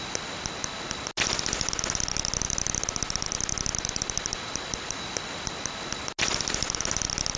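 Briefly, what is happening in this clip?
Brown long-eared bat echolocation calls made audible, heard as sharp clicks.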